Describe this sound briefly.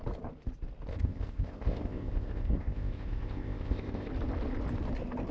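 A mountain bike ridden down a steep, rooty dirt trail: tyres rumble over dirt and roots, and the bike rattles and knocks without a break, with wind buffeting the action-camera microphone.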